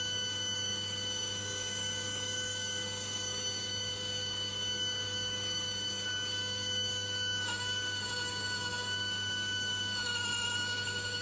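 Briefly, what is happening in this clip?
Air pencil die grinder running at a steady high-pitched whine while grinding the burnt, worn tip of a lathe dead centre.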